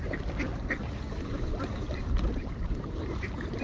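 A crowd of mallards and other ducks quacking and calling, many short calls overlapping, as they jostle for birdseed. A steady low rumble lies underneath.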